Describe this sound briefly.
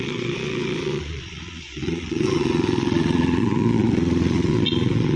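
ATR 72 twin turboprop engines and propellers running on the runway as the aircraft turns: a steady, pitched drone.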